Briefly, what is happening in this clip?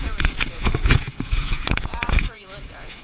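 Irregular sharp clicks and knocks throughout.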